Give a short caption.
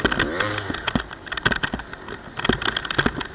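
Honda CR250 two-stroke motocross engine being ridden hard, its pitch rising and falling again and again as the throttle is opened and closed, with clattering throughout.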